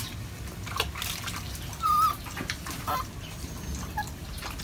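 Soft water and handling sounds as a puppy is washed in a bucket of soapy water, with a few faint clicks and a brief high squeak about two seconds in.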